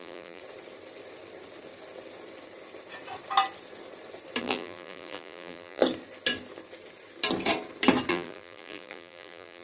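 Pot of chicken breast and vegetables cooking in its own juices, with a steady sizzling bubble. From about three seconds in comes a series of sharp clicks and knocks, several close together near the middle.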